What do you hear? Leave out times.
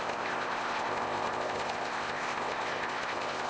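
Motorcycle riding at speed: a steady rush of wind on the microphone mixed with engine and road noise.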